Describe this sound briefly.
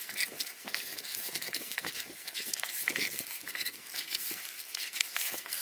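Felt-tip marker scratching on cardboard, faint, in many short irregular strokes as numbers are written.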